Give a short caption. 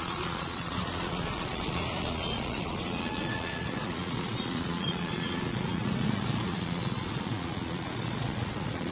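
Busy road traffic, mostly motorcycles and scooters with some cars, running past in a steady low rumble, with a steady high hiss over it and a few short high tones now and then.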